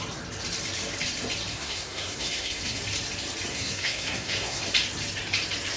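Bath tap running at full flow into a jetted bathtub, water splashing steadily into the shallow water already in the tub as it fills. The jets are not yet switched on.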